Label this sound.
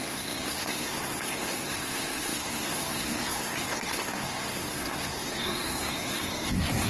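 sizzling food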